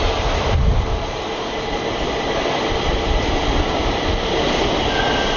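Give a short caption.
Stockholm metro train arriving at an underground platform. The noise of the train builds as it comes in, with steady high-pitched squeals from the wheels. A motor whine falls in pitch as it brakes to a stop. A short hiss of air follows.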